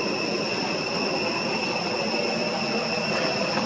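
Steady high-pitched drone of insects, held at one even pitch, over a constant low rushing noise.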